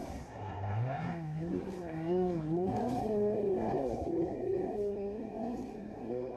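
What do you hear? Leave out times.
Nissan GT-R R35's twin-turbo V6 revving up and falling back over and over as the car drifts on snow, its pitch swooping up and down several times.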